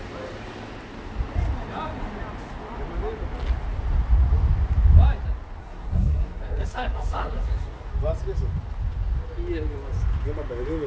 U, Mannheim - Kasimir Malewitsch walk, eight red rectangles
lunch break, no problem